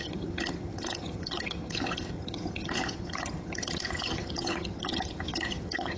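Warm water poured slowly from a bowl into a mixing bowl of flour, trickling and dripping in irregular splashes several times a second; the pour stops near the end.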